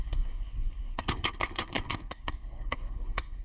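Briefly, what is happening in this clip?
Paintball marker firing.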